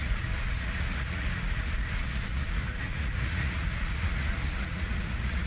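Steady low engine and road rumble inside a bus cabin driving on a wet road, with an even hiss of heavy rain and tyre spray.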